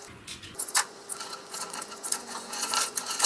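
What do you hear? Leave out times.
Black plastic cable drag chain links clicking and rattling against each other as the chain is freed of packing tape and lifted, in an irregular run of sharp clicks.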